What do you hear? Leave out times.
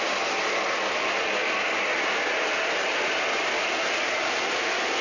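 O-gauge model trains running on three-rail track: a steady running noise of metal wheels on the rails as freight cars and a streamlined passenger train pass close by.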